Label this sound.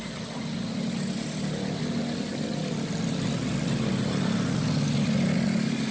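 vehicle engine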